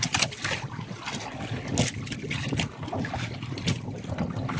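Water lapping and slapping against a small boat's hull, with scattered irregular knocks and wind on the microphone.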